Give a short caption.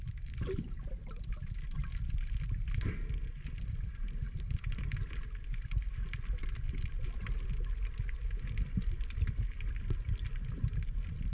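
Underwater sound picked up by a submerged camera: a steady low rumble of moving water and surge.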